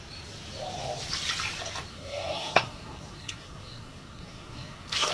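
Water poured from a cup into an aluminium pot of rice and moong dal, splashing in two pours, with a sharp knock about two and a half seconds in.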